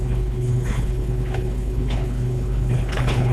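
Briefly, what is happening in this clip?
Steady low electrical hum.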